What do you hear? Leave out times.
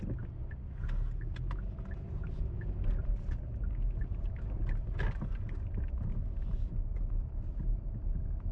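Car driving slowly over a slushy, snow-covered road, heard from inside the car: a steady low rumble of engine and tyre noise.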